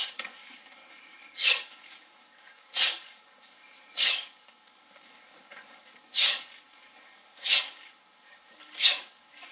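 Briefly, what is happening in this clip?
Sharp, breathy exhalations from taekwon-do practitioners, one with each technique.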